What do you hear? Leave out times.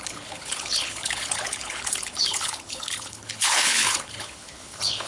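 Hands and a small bowl sloshing through red beans soaking in basins of water, with water trickling and splashing as the beans are washed.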